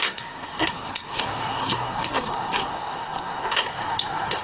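Scattered sharp metal clicks and clinks as a Blue Ox tow bar arm is pinned and clipped to its baseplate bracket, about eight clicks in all. A steady low hum runs underneath.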